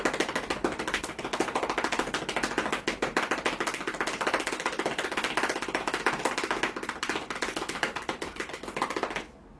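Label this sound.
cat patting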